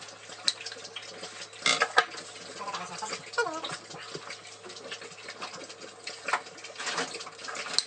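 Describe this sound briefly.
A metal spoon spreading Nutella over rolled-out puff pastry on baking paper, with repeated soft scrapes and clicks.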